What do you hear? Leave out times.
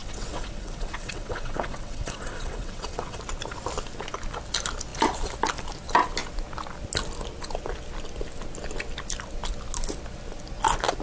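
Close-miked chewing of chewy, gelatinous spicy braised beef trotter.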